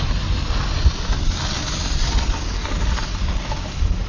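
Skis sliding and scraping on the snow during a downhill run, with wind buffeting the microphone; the scraping hiss swells for a second or so about one and a half seconds in.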